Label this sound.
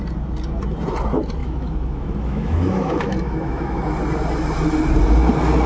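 vehicle engine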